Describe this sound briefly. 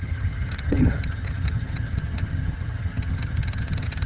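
A 1997 Chevrolet K1500's 5.7 L V8 idling, its new serpentine belt running over a freshly installed tensioner and idler pulley.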